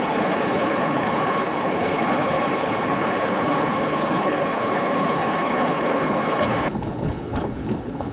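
Car driving at highway speed, heard from inside: dense, steady road and running noise with a thin high whine over it. About six and a half seconds in it cuts abruptly to quieter, deeper driving noise with a few clicks.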